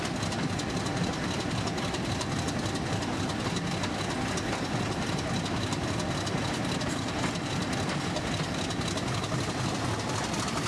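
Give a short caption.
British Rail Class 50 diesel locomotive working under power.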